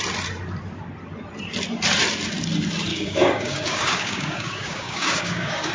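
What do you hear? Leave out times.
Plastic wrapping crinkling and a cardboard box rustling as a new clutch disc and pressure plate are handled.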